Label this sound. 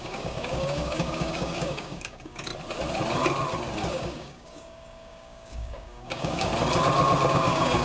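sewing machine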